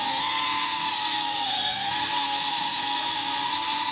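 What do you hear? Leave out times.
Quadcopter drone's electric motors and propellers, heard from its onboard camera.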